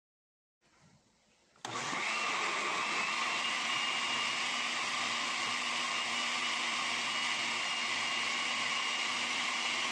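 Countertop blender motor running steadily, blending a liquid batter of eggs, condensed milk and milk. It starts suddenly about one and a half seconds in, after near silence.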